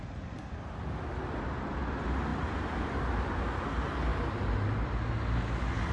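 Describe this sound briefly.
Road traffic on a busy city street: cars, vans and a city bus passing.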